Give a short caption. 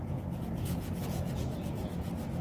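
Rubber eraser rubbing on drawing paper in short, faint strokes, rubbing out pencil construction lines.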